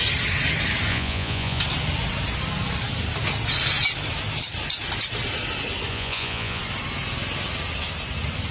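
Metal spatula scraping and clinking against a wok as seafood is stir-fried, with short bursts of sizzling hiss near the start and about four seconds in, over a steady low rumble.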